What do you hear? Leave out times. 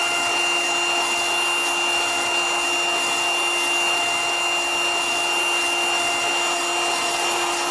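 CNC router milling Styrodur extruded polystyrene foam with an extra-long R4 ball-nose cutter: a steady spindle whine over a continuous scraping hiss of the cutter in the foam, with a few fainter tones coming and going.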